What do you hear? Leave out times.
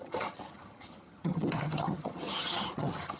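Desk handling noises as a Rhodia dot pad is fetched and set down.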